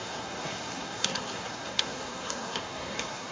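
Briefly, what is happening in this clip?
Small metallic clicks and taps of transmission cooler lines being pushed into the new radiator's quick-connect fittings.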